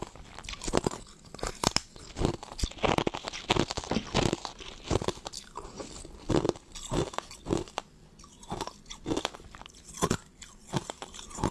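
Ice being bitten and chewed close to the microphone: a rapid, irregular run of crisp crunches.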